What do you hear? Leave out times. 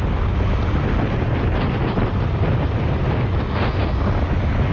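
Wind buffeting the camera microphone on a moving Honda PCX 125 scooter at about 60 km/h: a loud, steady rushing with a low rumble, over the running of the scooter on the road.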